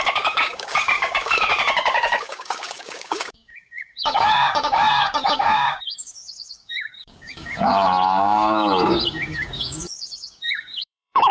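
Animal calls in separate short bouts. First a bottlenose dolphin's rapid squeaking whistles, falling in pitch, for about three and a half seconds. Then wavering calls, a deeper wavering call about two-thirds of the way in, and near the end loud repeated peeping from ostrich chicks.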